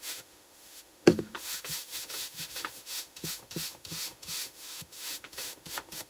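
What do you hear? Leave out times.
A brush scrubbing wax onto a painted wooden block in fast, rhythmic strokes, darkening and sealing the paint.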